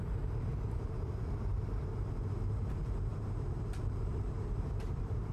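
Airliner cabin noise: a steady low rumble of jet engines and airflow heard from inside the cabin, with a few faint clicks.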